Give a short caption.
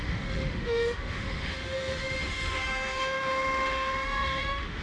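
Freight wagons rolling past close by, their wheels clicking rhythmically over the rail joints over a low rumble.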